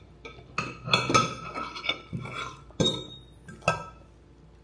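Cutlery clinking against plates at a meal table: a series of sharp clinks, some ringing briefly, the loudest about three seconds in.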